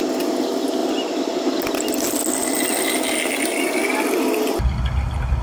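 Rinse water being decanted off settled gold powder, poured from a glass beaker into a glass mason jar. It is a faint trickling pour whose pitch rises as the jar fills, and it cuts off suddenly about four and a half seconds in, leaving a faint low rumble.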